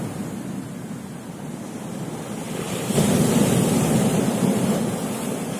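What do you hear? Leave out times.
Sea surf breaking and washing in over a pebble and boulder shore, swelling and ebbing in surges.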